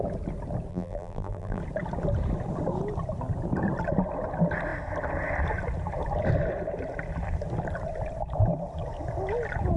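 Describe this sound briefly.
Sea water heard through a submerged camera.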